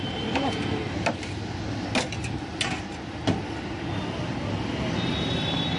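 Street traffic noise, with a few sharp clinks and knocks from steel utensils at a street food stall between about one and three and a half seconds in.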